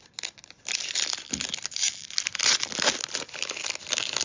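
Foil Pokémon booster pack wrapper being torn open and crinkled by hand: a short burst at the start, then dense crackling and rustling almost without a break from about a second in.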